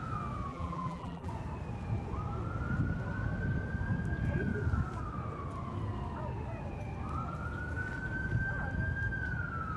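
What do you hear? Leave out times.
An emergency vehicle siren in wail mode: one high tone climbs, holds at the top.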